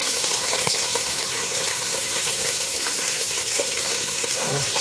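Sliced onions sizzling as they fry in hot ghee, a steady crackling, with a single click about a second in.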